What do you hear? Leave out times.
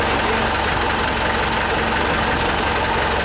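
Forklift engine idling steadily, an even engine noise that holds the same speed throughout.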